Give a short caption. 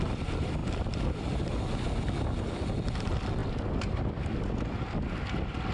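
Steady, loud wind rushing over the microphone of a camera riding along on a road bike at race speed.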